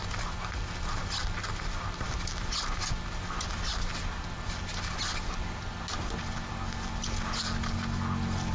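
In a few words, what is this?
crochet hook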